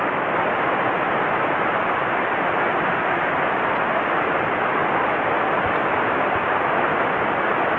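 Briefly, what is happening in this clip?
Mountain stream rushing over rocks in shallow riffles, a steady, even rush of water.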